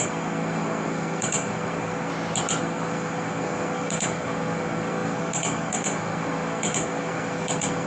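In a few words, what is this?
computer mouse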